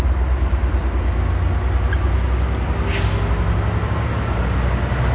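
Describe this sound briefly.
Metra commuter train of stainless-steel bilevel gallery cars rolling slowly past, a steady low rumble of wheels and running gear on the rails.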